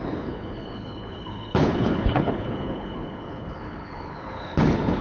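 Aerial firework shells bursting: a sharp boom about two seconds in and another near the end, each followed by a smaller crack, with thin high whistles falling slowly in pitch between them.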